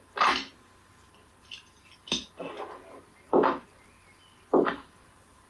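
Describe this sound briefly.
An irregular series of sharp knocks and clatters, about ten in all.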